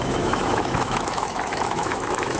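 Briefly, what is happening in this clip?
Bulldozer's diesel engine running as its blade shoves a heap of broken stone forward. The rocks clatter and grind against each other.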